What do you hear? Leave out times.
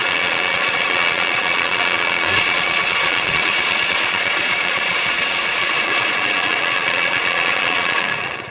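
Suzuki DS80's single-cylinder two-stroke engine running with a growling sound from the crank, the sign of bad crankshaft bearings.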